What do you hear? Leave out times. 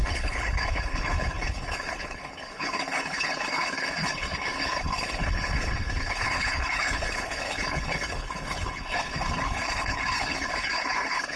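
Metal sled loaded with a 25 lb weight plate dragging and rattling over a gravel-and-sand road, with a low rumble that comes and goes.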